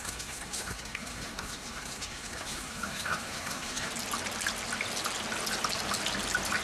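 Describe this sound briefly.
Heavy rain falling, with drops spattering close by as water drips off a roof's eaves.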